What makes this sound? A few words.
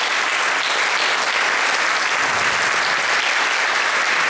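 audience applause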